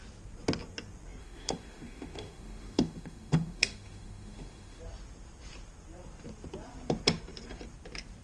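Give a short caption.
A screwdriver clicking and tapping against the plastic wiring plug and retaining clip of a Volvo S80 exterior door handle as the plug is prised out, a dozen or so sharp irregular clicks and knocks.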